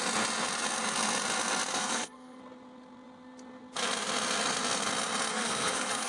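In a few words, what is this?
welder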